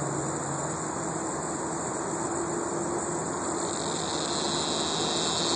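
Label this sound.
cicada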